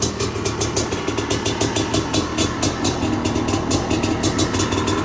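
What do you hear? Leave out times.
Honda CR500 two-stroke single-cylinder engine idling steadily through its expansion-chamber exhaust.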